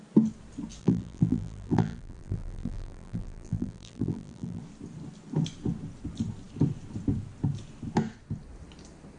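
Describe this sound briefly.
Close-up eating sounds: rice being mixed by hand on a steel plate and chewed, an irregular string of soft smacks and clicks.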